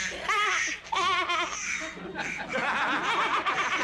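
A woman laughing heartily in several bursts, the last one long and loud.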